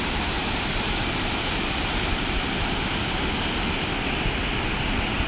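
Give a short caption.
Waterfall and rapids rushing: a steady, full roar of falling and churning water.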